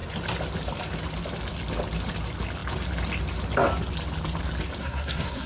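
Curry gravy simmering and bubbling softly in a steel karahi, over a steady low hum, with one short louder sound about three and a half seconds in.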